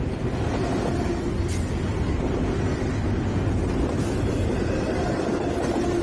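CSX freight train rolling past close by: a steady, loud rumble of steel wheels on the rails, with a few sharp clicks.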